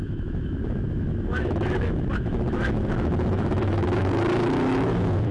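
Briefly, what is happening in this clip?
Loud, steady traffic noise with a motorcycle engine running, heard through a bike-mounted camera's microphone with heavy low wind rumble.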